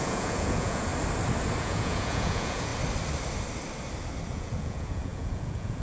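Ocean surf washing ashore in a steady rush, with wind buffeting the microphone.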